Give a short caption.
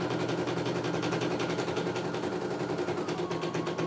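CNY E900 portable embroidery machine stitching a design: a fast, steady needle clatter.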